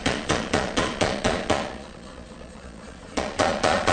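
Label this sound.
power hammer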